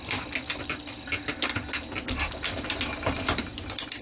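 Clock mainspring winder's ratchet clicking unevenly as it is worked in the reverse direction, turning into a fast, continuous run of clicks near the end as the wound mainspring is let down into its barrel.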